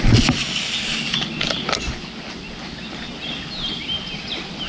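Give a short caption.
Handling and casting sounds on a fishing boat.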